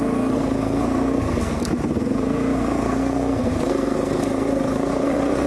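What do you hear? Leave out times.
Motorcycle engine running steadily under way, its pitch shifting a little with the throttle, with a few brief clicks and rattles.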